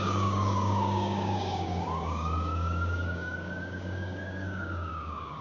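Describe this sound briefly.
Fire engine's diesel engine running and pulling away.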